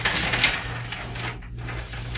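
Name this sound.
paper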